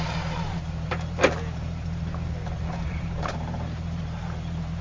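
Vehicle engine idling steadily, with a few sharp clicks and knocks on top, the loudest about one and a half seconds in.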